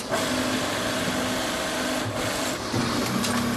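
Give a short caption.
Factory workstation noise: scattered knocks and clatter of parts being handled.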